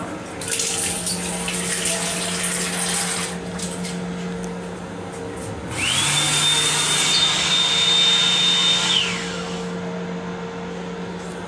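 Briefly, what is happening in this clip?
Automatic sink unit in a Long Island Rail Road M7 car's restroom.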